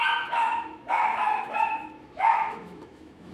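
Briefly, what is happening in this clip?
A dog whining and yipping in two runs of short, high-pitched calls.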